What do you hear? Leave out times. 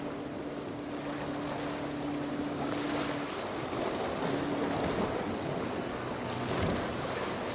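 Outboard-powered boats running past at speed.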